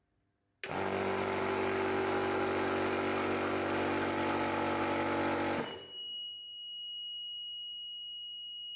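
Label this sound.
air compressor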